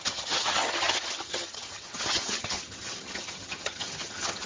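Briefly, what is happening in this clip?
A mailer bag being opened and handled, with dense crinkling and rustling of its packaging.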